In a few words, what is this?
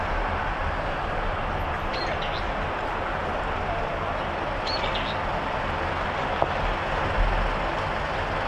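traffic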